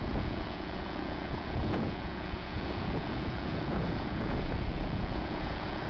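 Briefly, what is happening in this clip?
A B-17G Flying Fortress's Wright R-1820 Cyclone nine-cylinder radial engine starts.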